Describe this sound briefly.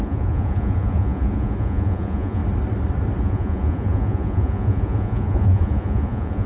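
Steady low rumble of a car on the move, heard from inside the cabin.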